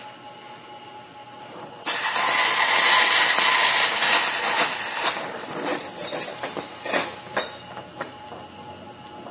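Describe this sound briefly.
A DHC2000 oxy-acetylene cutting torch hissing steadily as it cuts through chromoly tubing.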